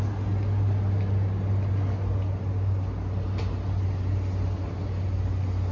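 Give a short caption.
A steady low mechanical hum that holds one pitch throughout, over a background of outdoor noise.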